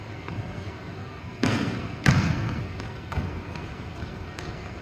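Basketball bouncing on a hardwood gym floor, two loud echoing bounces about a second and a half and two seconds in, then a few fainter knocks.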